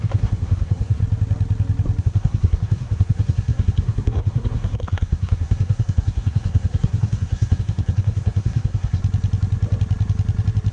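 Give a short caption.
Quad (ATV) engine running with a steady pulse.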